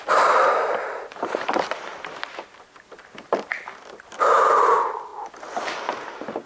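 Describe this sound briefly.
A woman breathing hard through loaded squats.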